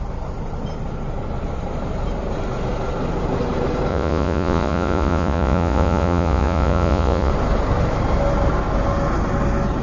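Small Kö-class diesel locomotive on 600 mm narrow-gauge track passing close by with its coaches, engine running and wheels rolling on the rails. It grows louder to a peak around the middle as it goes past, then eases off slightly near the end.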